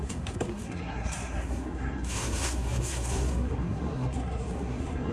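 A domestic cat meows once about a second in, a short call that falls in pitch. Plastic bag rustling follows, over a steady low background rumble.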